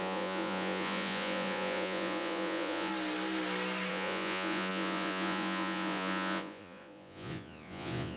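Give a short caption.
Supercharged engine of a two-wheel-drive pulling truck running hard through a pull.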